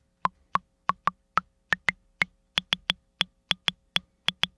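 AKAI Rhythm Wolf's analog percussion voice playing a repeating pattern of short wood-block-like hits, about four a second, made by resonant filters being pinged. The pitch of the hits climbs steadily through the first half as the tune is turned up, then jumps to a much higher click about three seconds in.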